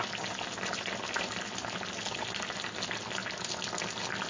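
Braising liquid simmering around salmon pieces in an uncovered clay pot: steady bubbling with many small scattered pops. The heat is turned down to medium so the liquid reduces slowly.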